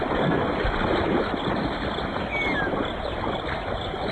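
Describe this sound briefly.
Shallow water sloshing and splashing irregularly.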